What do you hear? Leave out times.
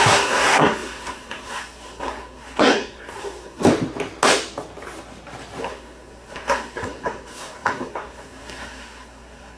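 Laminate planks being handled and pressed into their drop-and-lock joints over plastic dimpled underlayment: an irregular run of wooden knocks, clicks and short scrapes.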